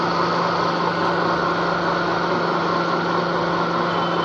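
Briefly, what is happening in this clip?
Small electric feed pellet mill (a 220-volt motor-driven machine) running steadily under load as it presses feed into pellets, a constant machine hum with a couple of brief knocks.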